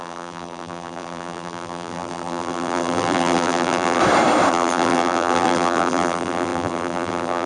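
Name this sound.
tram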